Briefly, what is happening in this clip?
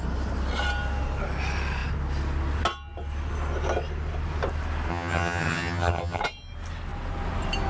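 Heavy steel tow-truck underlift fork heads clinking and clanking as they are handled and turned over on the pavement, some strikes ringing briefly, over the steady idle of a diesel truck engine.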